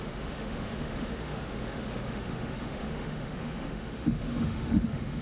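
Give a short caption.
Heavy rain pelting a car's windshield and roof, heard from inside the cabin as a steady, even rush.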